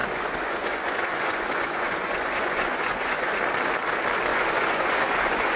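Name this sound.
audience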